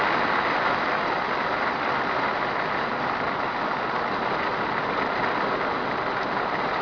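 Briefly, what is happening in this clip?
Subaru Impreza WRX STI S204's turbocharged flat-four engine heard from inside the cabin while lapping a track, under a steady rush of wind and tyre noise.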